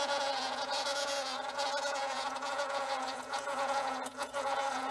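Cowells 90ME lathe running on its small electric motor: a steady, buzzing whine, with a few brief dips in level near the end.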